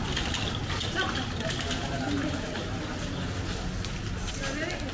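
Busy pedestrian street ambience: background chatter of several passers-by, none close, over a low steady rumble, with scattered footsteps and clicks on the cobbles.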